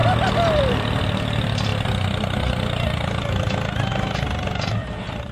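Engine idling steadily with a low chugging, fading out and cutting off just before the end.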